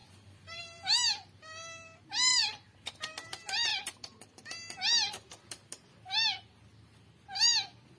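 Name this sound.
kitten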